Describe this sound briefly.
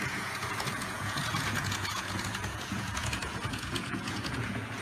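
Märklin H0 model trains, Ludmilla diesel locomotives pulling wagons, running on metal M-track: a steady rattle of wheels on the rails over a low motor hum, swelling and easing several times as trains pass.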